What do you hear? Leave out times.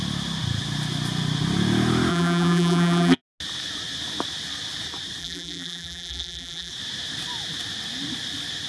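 Forest insects droning steadily at a high pitch.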